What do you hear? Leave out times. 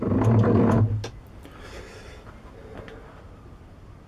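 A lathe toolbit scraping a graduation line into a metal cross-feed dial as the saddle is wound along by its handwheel.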